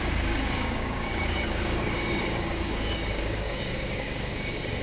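Truck engine running with a steady low rumble while a reversing alarm gives short, repeated beeps. There is a brief hiss near the start.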